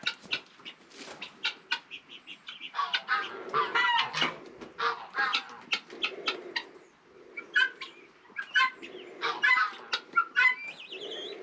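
A mixed flock of chickens and guinea fowl clucking and calling in many short, sharp calls while they feed on scattered treats.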